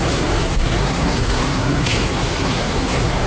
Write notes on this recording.
Rain field recording made in the morning during the COVID-19 lockdown. Recorded using a Zoom H2. Raw field recording, no edition.